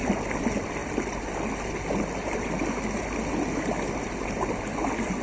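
Lake water lapping and gurgling against a canoe's hull: a steady wash of water with many small splashes and gurgles.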